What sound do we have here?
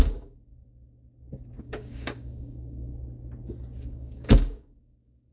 Sound effects > Objects / House appliances
DOORAppl-Samsung Galaxy Smartphone, CU Freezer, Large, Open, Close Nicholas Judy TDC
A large indoor freezer door opening and closing.
close, large, freezer, foley, indoor, open